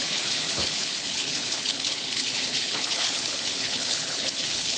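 Water from a hose spraying hard onto a metal fish-cleaning table, a steady hiss and patter of spray splashing on the wet surface.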